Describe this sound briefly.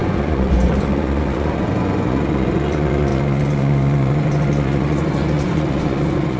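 Interior sound of a Mercedes-Benz O405 GN2 articulated city bus: the diesel engine and ZF automatic gearbox running under way.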